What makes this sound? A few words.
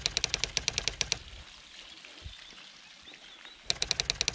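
tapping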